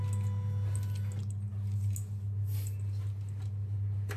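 Portable CNY embroidery machine running with a steady low hum, and a sharp click near the end.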